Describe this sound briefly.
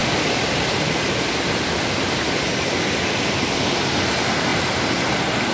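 Mountain stream and small waterfall rushing over rocks.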